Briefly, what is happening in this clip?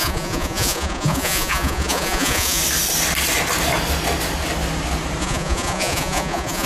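Scissors snipping through paper in many short cuts as a shape is cut out, with the paper rustling, over a steady low hum.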